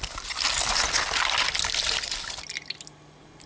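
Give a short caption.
Thick blended red chili liquid pouring from a pot onto cut cucumber and cabbage in a stainless steel bowl.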